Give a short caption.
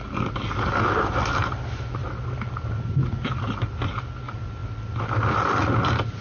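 Paper pages of a spiral-bound desk calendar being turned by hand.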